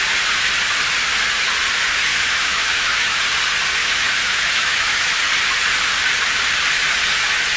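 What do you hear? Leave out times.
Rain falling steadily as an even, high-pitched hiss, with little low rumble and no separate drops or thunder standing out.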